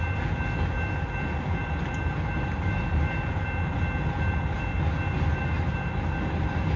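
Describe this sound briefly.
Freight cars of a New England Central Railroad train rolling through a grade crossing.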